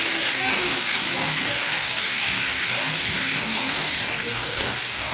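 Potatoes and chickpeas sizzling steadily as they fry in oil in a pan.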